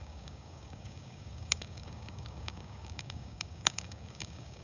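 Small campfire of damp leaves and sticks crackling as it struggles to catch, with scattered sharp pops, the loudest about two seconds in and about four seconds in.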